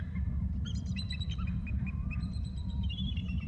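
Bald eagle calling: three runs of high, piping, chattering notes, over a steady low rumble.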